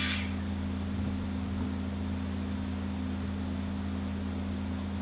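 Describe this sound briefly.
Airbrush spraying lure paint in three spells of high-pitched hiss.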